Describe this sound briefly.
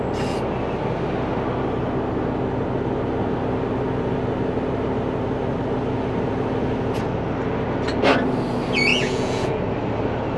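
Heavy wrecker's diesel engine running steadily to drive its hydraulics while the underlift control levers are worked.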